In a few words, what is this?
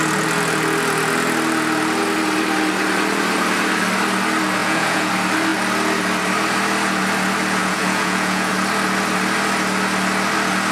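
motorcycle engine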